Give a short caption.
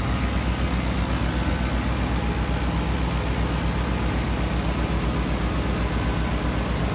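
New Holland Dabung 85 tractor's 85 hp four-cylinder diesel engine running steadily under load as it drives a wheat straw chopper through the PTO shaft. The chopper's steady rushing noise runs over the engine.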